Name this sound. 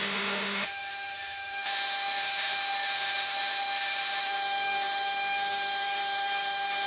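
belt grinder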